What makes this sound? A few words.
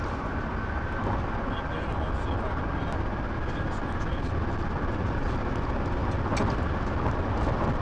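car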